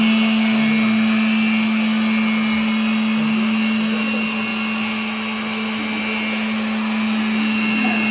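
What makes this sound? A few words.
leaf blower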